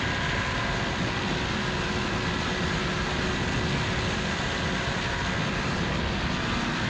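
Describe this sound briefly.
Paramotor engine and propeller running at a steady throttle in flight: a constant loud drone with a few held tones, over a dense rush of air noise.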